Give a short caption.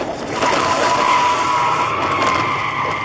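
Car tyres squealing under hard emergency braking.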